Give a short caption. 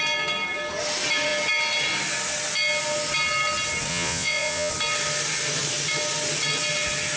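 Steam locomotive, a Baldwin 2-8-2, hissing loudly as it vents steam.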